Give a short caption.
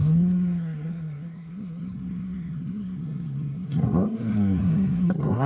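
Honda Civic Type R FN2's 2.0-litre four-cylinder i-VTEC engine, fitted with an Invidia exhaust that keeps the catalytic converter.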